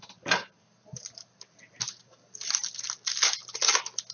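Wrapper of a hockey card pack being torn open and crumpled by hand: a few short crinkling rustles, then a denser, louder run of crinkling about two and a half to three and a half seconds in.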